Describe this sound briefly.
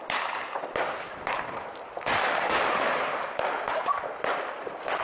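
Fireworks and firecrackers going off: a string of sharp bangs at irregular intervals.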